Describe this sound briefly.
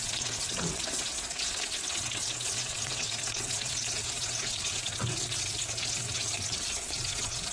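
Freshly baked chicken Alfredo stuffed shells sizzling in a glass baking dish: a steady crackling sizzle of bubbling cream sauce and cheese, with a few small pops, over a low steady hum.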